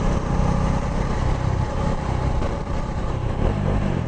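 Bajaj Dominar motorcycle's single-cylinder engine running steadily while riding on the highway, a loud low exhaust drone with a short swing in pitch near the end.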